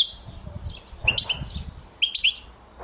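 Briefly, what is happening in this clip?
Caged European goldfinch calling and singing.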